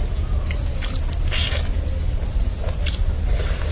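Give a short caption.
Insect chirring.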